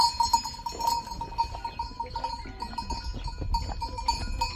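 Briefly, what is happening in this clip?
Bells on a herd of goats ringing continuously as the herd moves, several bells sounding at once over a low rumble.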